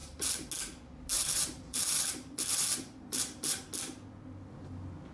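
Induction-coil spark transmitter keyed by hand with a Morse key. The spark gap sparks in nine bursts, three short, three long and three short, spelling SOS in Morse code.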